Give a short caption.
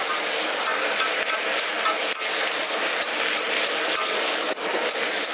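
Apollo fish strips and green chillies sizzling in a hot wok, with a metal ladle scraping and clanking against the wok again and again as they are stir-fried.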